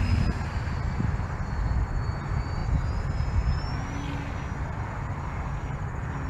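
A radio-controlled model airplane flying past. Its motor is a faint high whine that sags in pitch and then climbs again, over a low rumble of wind on the microphone.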